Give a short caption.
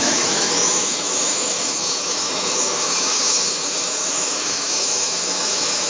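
Oxy-fuel heating torch flame burning with a steady hiss, played on a rusted, seized track-adjuster jam nut to heat it loose.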